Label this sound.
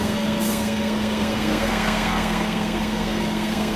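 bus engine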